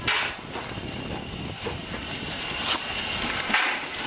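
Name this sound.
steam locomotive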